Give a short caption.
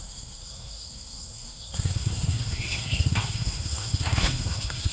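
Insects buzzing steadily in several high tones.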